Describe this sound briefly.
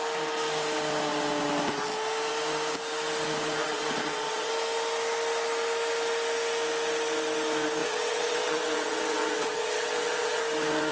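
Bauer 16-inch chainsaw running steadily without cutting, a high steady whine that wavers slightly in pitch.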